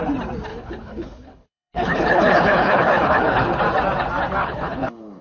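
People laughing and chattering, breaking off briefly about one and a half seconds in. A short falling whine comes near the end.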